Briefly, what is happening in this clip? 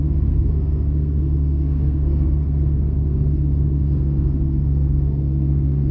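Car engine running at a steady note, heard inside the cabin from the driver's footwell.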